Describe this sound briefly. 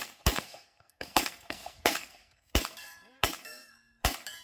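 Rapid handgun fire at a shooting stage.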